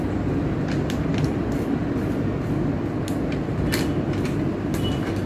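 Scattered light clicks and taps at irregular intervals over a steady low background hum, the sharpest click about three and a half seconds in.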